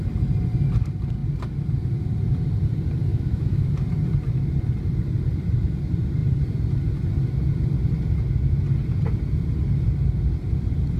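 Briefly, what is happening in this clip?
Boeing 777's jet engines heard from inside the cabin over the wing.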